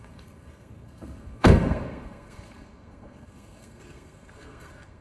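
A car door on an Audi A5 convertible being shut once with a single heavy thud about one and a half seconds in, followed by a few faint handling sounds.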